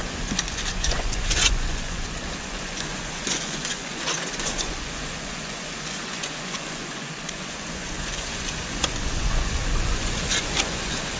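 Aluminium foil crinkling and rustling as it is pulled open by hand around a cooked fish, with many small sharp crackles scattered throughout.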